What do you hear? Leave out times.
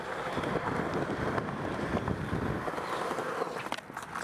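Skateboard wheels rolling on concrete, broken by repeated sharp clacks of the board's tail popping and the board landing.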